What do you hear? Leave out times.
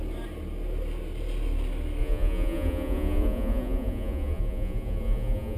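Rally car engine idling with the car standing still, a steady low rumble.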